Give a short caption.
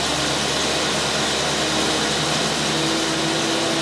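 Ford 429 (7.0 L) gas V8 in a 1994 Ford F700 truck being started.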